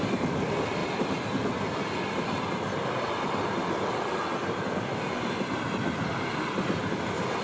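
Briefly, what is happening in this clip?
Passenger train hauled by a Škoda-built ChS-series electric locomotive rolling through a station, its coaches' wheels running steadily over the rails with a thin high whine on top.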